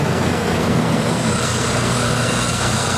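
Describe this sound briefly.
Heavy diesel construction machinery running steadily at an excavation site.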